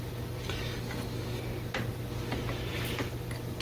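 A few light metallic clicks and taps as a tool holder is changed on a metal lathe's quick-change tool post, the loudest about two seconds in, over a steady low hum.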